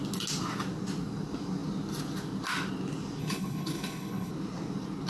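Fingers handling and picking at a small cardboard-and-plastic toy package: a few faint rustles and clicks, with one sharper click about two and a half seconds in, over a low steady room hum.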